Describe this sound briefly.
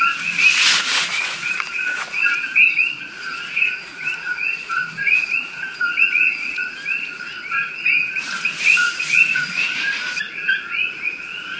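A dense chorus of coquí frogs calling, many overlapping short two-note chirps without a break.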